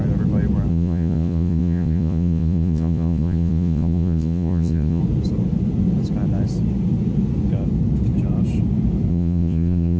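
Steady, loud rumble of airliner cabin noise from the engines and airflow, with faint voices under it.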